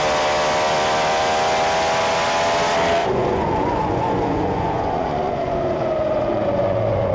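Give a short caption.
Drag race car making a pass at full throttle.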